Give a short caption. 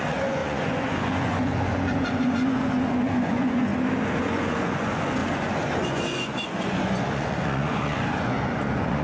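Highway traffic noise: car and minibus engines and tyres running steadily, with several vehicles passing by and dropping in pitch as they go.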